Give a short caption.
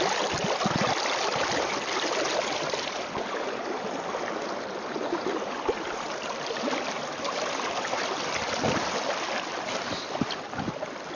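Small mountain creek running over rocks under snow-covered logs: a steady rush of water.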